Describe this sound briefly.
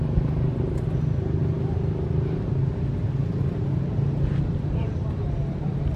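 A steady low engine hum, holding one pitch through the whole stretch.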